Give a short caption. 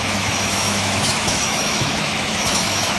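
Shrink-wrapping machine running with its heat-shrink tunnel and conveyor: a steady rushing noise over a low hum, with a few light clicks.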